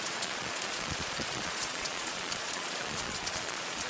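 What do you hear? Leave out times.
Heavy downpour: a dense, steady hiss of rain pelting foliage and flooded standing water.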